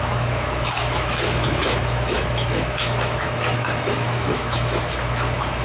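Close-miked chewing of a mouthful of shrimp ceviche on a crisp tostada: faint scattered crunches and wet mouth clicks, the sharpest about a second in, over a steady low hum.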